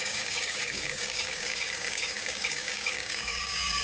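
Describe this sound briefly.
Water running onto a wet wheel-shaped sharpening stone with uneven splashing and rubbing.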